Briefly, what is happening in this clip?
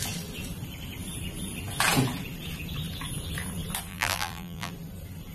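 Plastic toy guns being handled and laid onto a pile of other toy guns: irregular hollow knocks and clatter as they are set down, with scraping and rustling in between.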